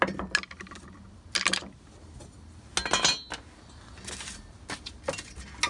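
Clicks, knocks and short rattles of a Ryobi cordless circular saw and its plastic Kreg Rip-Cut sled being handled on a wooden bench while the sled's handle is raised. The sounds come as a series of separate strokes, with a longer rattle about halfway through.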